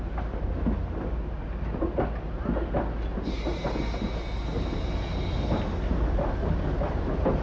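ÖBB class 56 steam locomotive (56.3115) rolling slowly, its wheels and running gear knocking irregularly over the rails above a steady low rumble. A high hiss sets in about three and a half seconds in and stops about two seconds later.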